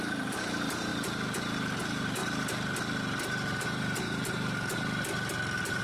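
Soviet IZh motorcycle's two-stroke engine running steadily, just caught on a cold kick-start with the choke still on. A constant high tone sits over the engine note.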